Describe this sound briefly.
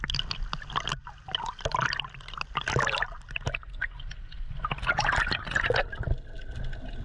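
Underwater water noise picked up by a snorkeller's mask-mounted GoPro: water sloshing and gurgling around the camera over a steady low rumble.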